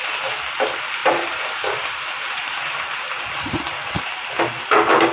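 A masala of onion, peas and chopped tomatoes with a little water sizzling steadily in a nonstick frying pan. It carries a few light clicks from a wooden spatula, then a couple of louder knocks about four and a half seconds in.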